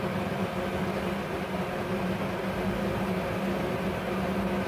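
Steady machine hum with an even hiss from a Multipro TIG 400D G-TY welder and its torch water cooler switched on and running, the cooling fan and coolant pump going without change.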